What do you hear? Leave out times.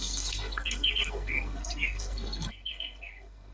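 Fingers mixing and squeezing rice with chicken curry on a banana leaf, giving soft wet squishes and small clicks.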